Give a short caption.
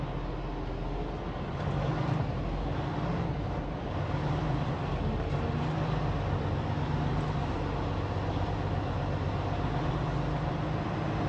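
Semi truck's diesel engine running with a steady low hum, the truck idling or creeping while being maneuvered.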